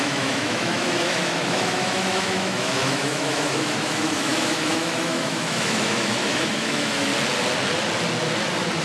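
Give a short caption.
Several demolition-derby compact cars' engines revving and running at once. Their pitches keep rising and falling over one another.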